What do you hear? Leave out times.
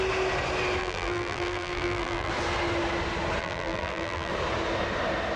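Twin-engine jet airliner's engines on the landing roll.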